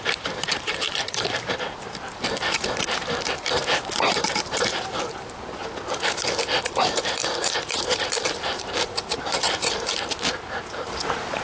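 A wooden stick being worked by hand with a small tool: quick, irregular scraping and clicking strokes in busy spells, with short lulls about one and a half and five and a half seconds in.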